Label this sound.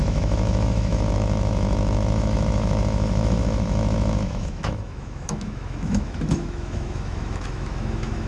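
motorcycle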